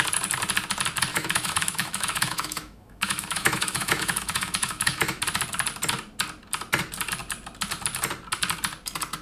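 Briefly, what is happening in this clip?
Fast typing on a XENICS Stormchaser tenkeyless mechanical keyboard with clicky Cherry MX Blue switches: a dense, continuous run of sharp key clicks.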